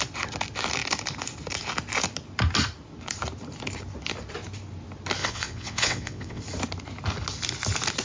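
A foil Pokémon booster pack being snipped open with scissors and then crinkled as the wrapper is pulled apart, giving irregular sharp crackles. The loudest crackle comes a little over two and a half seconds in.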